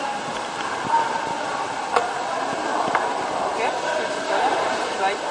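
Indoor swimming-pool hall background with indistinct voices of other people, and a few short sharp knocks, the loudest about halfway through.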